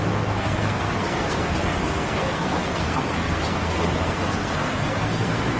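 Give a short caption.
Steady heavy rainfall, a dense even hiss of drops with scattered sharper ticks.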